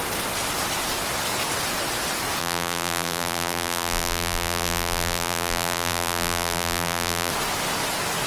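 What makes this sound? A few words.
rain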